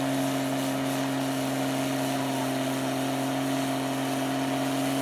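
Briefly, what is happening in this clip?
Lifted Chevrolet square-body mud truck's engine running at steady, held revs as the truck pushes slowly through deep mud.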